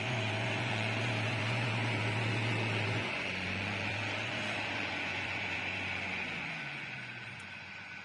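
Old truck's engine working hard under load on a steep dirt climb, running at a steady pitch and then dropping in revs about three seconds in, falling off further near the end.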